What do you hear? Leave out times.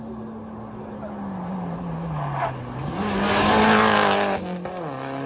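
Rally car engines revving hard up a hill road, the pitch stepping and gliding up and down through gear changes.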